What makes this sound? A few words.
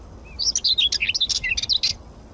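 songbird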